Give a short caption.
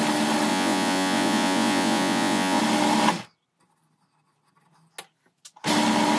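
Small electric wood lathe running with a steady hum as a turning tool works the spinning cherry-wood handle blank.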